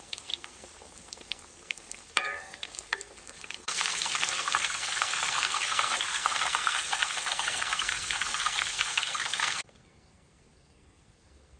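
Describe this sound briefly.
Breaded mozzarella deep-frying in hot oil.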